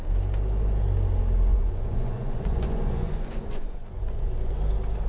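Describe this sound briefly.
Motorhome engine heard from inside the cab, idling steadily.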